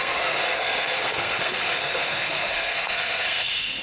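A loud, steady mechanical hiss with a whine in it, cutting off near the end.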